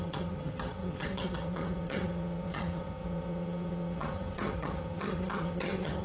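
Chalk tapping and scratching on a blackboard as an equation is written: a string of short irregular clicks, with a pause of about a second and a half midway. Under it runs a steady electrical mains hum.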